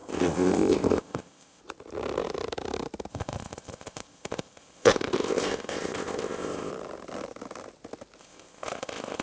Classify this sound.
Sound effects > Objects / House appliances